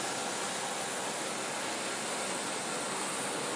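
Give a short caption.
HFT-1300 five-roller solventless silicone coating machine running: a steady, even machine hiss and whir from its rollers, drive motors and moving paper web, with no pauses or changes.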